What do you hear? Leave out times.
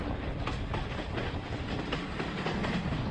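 Sri Lanka Railways passenger train running along the line: a steady rumble with a dense run of clicks and rattles from the wheels and carriages.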